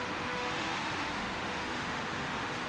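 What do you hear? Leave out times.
Steady city traffic din heard from above the streets, an even wash of road noise with a steady hum running through it.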